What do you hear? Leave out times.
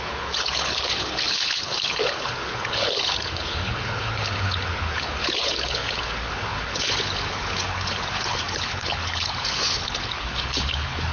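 A dog wading in a shallow inflatable paddling pool, pawing and splashing at the water after goldfish.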